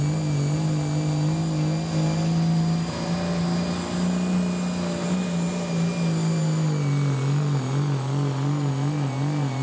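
A competition pulling vehicle's engine held at high revs under load through a pull, its note steady with a slight waver and a small dip about six and a half seconds in. Steady high-pitched whines sit above the engine note.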